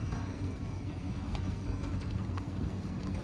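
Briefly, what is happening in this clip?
A boat engine idling steadily with an even low hum, while small ripples of water lap and splash.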